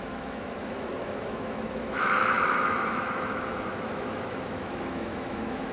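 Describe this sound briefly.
Steady hum of welding-cell machinery and ventilation while the Kawasaki robot arm moves into position.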